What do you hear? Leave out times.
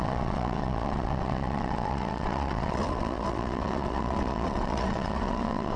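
A 6.5 PS rental kart's small single-cylinder engine running under throttle, heard on board. Its note rises and falls gently with the throttle through the corners.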